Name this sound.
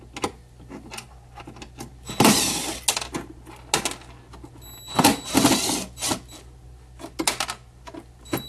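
impact driver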